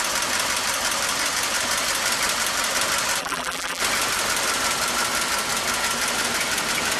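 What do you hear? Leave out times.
1948 Ford F5's flathead V8 idling smoothly and steadily.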